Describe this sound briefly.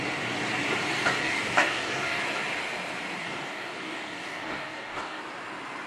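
Railway passenger coaches rolling past on jointed track.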